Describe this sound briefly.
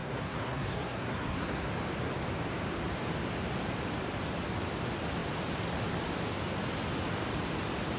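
Spokane Falls: a steady, loud rush of whitewater pouring over the falls and a dam spillway on the Spokane River.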